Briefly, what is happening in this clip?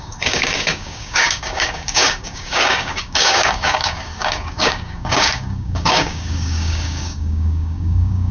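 Handling noise of short, sharp clicks and rustles.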